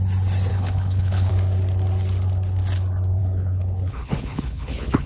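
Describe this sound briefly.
A dog nosing through long grass, the stems rustling and crunching, over a steady low hum.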